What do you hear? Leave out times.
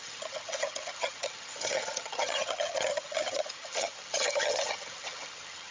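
Clinks and rattles of an MSR Titan titanium kettle being handled and emptied of its nested cook kit, the pieces knocking against the metal pot.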